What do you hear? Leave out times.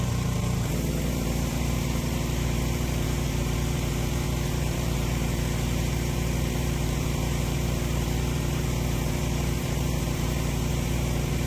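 Pressure washer running steadily while its jet hits concrete: an engine-like drone under a constant spray hiss.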